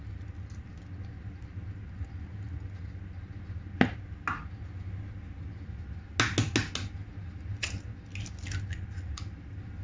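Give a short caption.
Eggs being cracked into a bowl of grated raw potato: scattered sharp taps and clicks.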